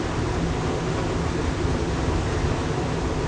Nolenai, Lithuania, big pipe
water stream going to the large pipe
Utenos apskritis, Lietuva, 21 March 2020, 17:00